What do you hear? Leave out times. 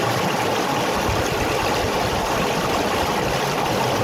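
Shallow stream rushing steadily over rocks, with a few sharp clicks from a cleaver cutting banana flower.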